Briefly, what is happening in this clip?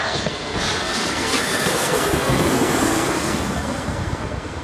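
Embraer ERJ-195 jet airliner on final approach passing low overhead.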